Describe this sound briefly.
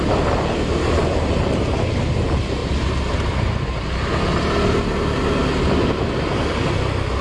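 Wind rushing over the microphone of a moving motor scooter, with the scooter's engine running underneath. The engine pitch rises and falls a few times.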